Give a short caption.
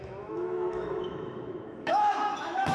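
A volleyball struck hard on a spike.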